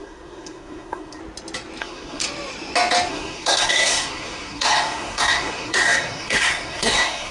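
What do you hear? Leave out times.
Claw hammer striking a steel flat bar against a steel block, bending it into a square clamp, each blow ringing metallically.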